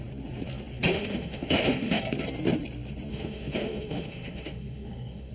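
Light knocks and rattles of a loaded hand truck being wheeled out of a shop, loudest about one to two seconds in.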